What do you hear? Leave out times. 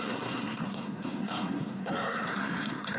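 Dry dog kibble rattling into stainless steel bowls, an uneven patter of small hard clicks, heard through a phone's speaker.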